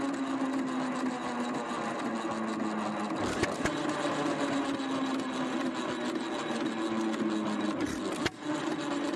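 Fuller & Johnson single-cylinder hit-and-miss engine running steadily while belt-driving an ice cream freezer, with a couple of sharp clicks about three and a half seconds in.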